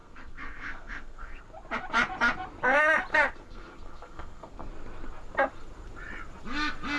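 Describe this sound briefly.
Broody Khaki Campbell duck hens quacking in short runs.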